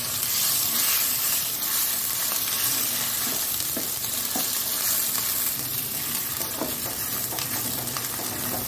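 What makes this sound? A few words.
frying food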